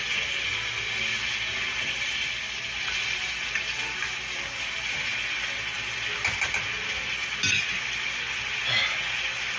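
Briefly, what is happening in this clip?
Food sizzling in a frying pan with a steady hiss, as it is stirred.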